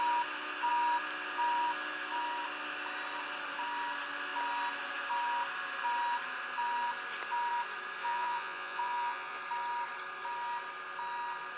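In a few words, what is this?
crane alarm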